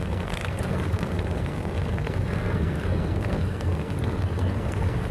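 Double-stack intermodal freight cars rolling slowly over a steel girder railway bridge: a steady low rumble with a noisy hiss above it.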